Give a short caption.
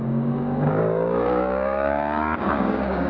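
A motorcycle engine grows louder and climbs in pitch as it approaches.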